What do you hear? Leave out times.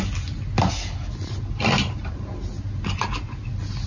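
Plastic hair-dye kit items being handled and set down on a blanket.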